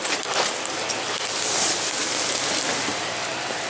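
Scattered light clicks and rustling from handling and moving around a seat cushion, with a brief hiss about two seconds in.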